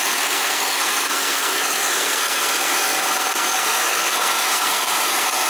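2003 Ford Explorer XLT's 4.0-litre V6 idling steadily and smoothly with the air conditioning on, heard close up under the open hood. A faint steady whine comes in about halfway through.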